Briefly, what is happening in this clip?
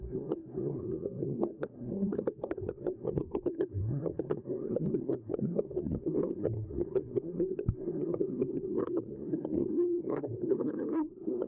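Underwater sound heard through a submerged camera: a steady low hum, with frequent sharp clicks and crackles all through.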